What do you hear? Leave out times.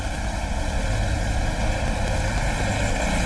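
Street traffic ambience: cars passing on the road beside the pavement.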